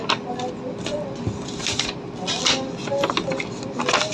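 A sheet of paper being handled and folded: a string of sharp crinkles and rustles, the loudest about two and a half seconds in.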